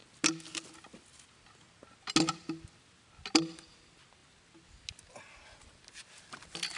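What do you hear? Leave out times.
A cant hook working a large sweet gum log: irregular sharp knocks and clanks as the hook bites into the bark and the log is levered and rolled, about a dozen hits, some with a brief metallic ring.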